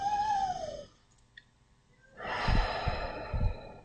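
A deep breath sighed out, the air rushing and buffeting the microphone, in the second half. Earlier, about the first second, a short high call that rises and falls in pitch.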